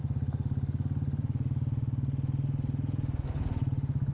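Motorcycle engine running steadily under way, with an even, rapid pulsing of its firing. A short burst of noise cuts across it a little over three seconds in.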